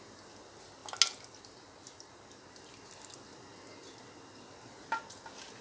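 A ladle scooping thick mutton curry out of a clay pot and spooning it into a ceramic serving dish, with soft wet sounds of the gravy. The ladle clinks sharply against the vessels twice, the louder about half a second in and again about four and a half seconds in, each with a brief ring.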